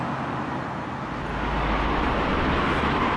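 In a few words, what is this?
rushing noise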